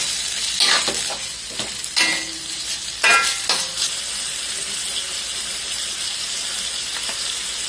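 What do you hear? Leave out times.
Metal spatula scraping and knocking against a wok while stirring chicken pieces frying in soy sauce, over a steady sizzle.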